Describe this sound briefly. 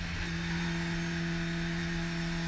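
Race car engine heard from inside the cockpit, running hard under load with its pitch climbing slowly along the straights.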